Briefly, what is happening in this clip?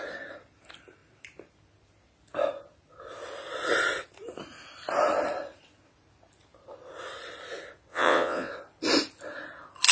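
A person chewing crunchy corn chips with the mouth near the microphone.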